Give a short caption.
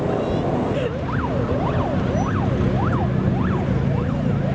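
Jet noise from a pair of twin-engine Sukhoi fighters flying overhead.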